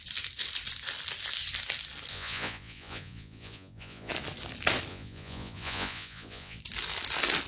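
Cellophane wrapping and tissue paper crinkling and rustling as they are handled and pulled open, an irregular run of crackles.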